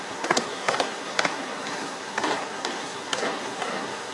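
Footsteps on a hard floor, sharp clicks at a walking pace of about two a second, over a steady background hum.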